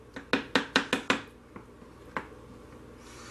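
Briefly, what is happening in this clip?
A utensil scraping and knocking against the inside of a crock pot as thick hot-process soap is scooped and scraped out, in repeated runs of quick clicking strokes.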